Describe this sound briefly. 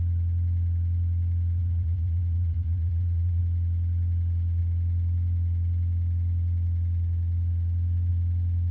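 Mini convertible's four-cylinder petrol engine idling steadily while the car stands still.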